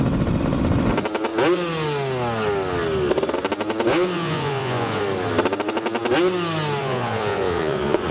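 Dirt bike engines revving up and falling off in repeated long sweeps, several bikes overlapping, after a second or so of low rumble.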